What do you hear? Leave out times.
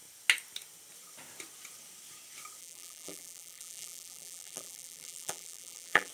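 Wooden spatula stirring diced vegetables in a frying pan: irregular scrapes and knocks against the pan.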